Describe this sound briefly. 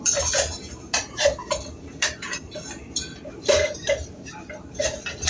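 Irregular light clicks, taps and rustles of a ceiling fan's downrod fitting and its lead wires being handled and fed through by hand.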